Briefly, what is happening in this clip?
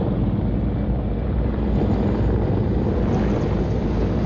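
A group of military helicopters flying overhead, a steady low rumble of rotors and engines.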